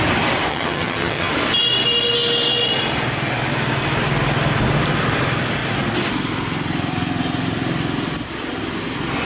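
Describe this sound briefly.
Road traffic.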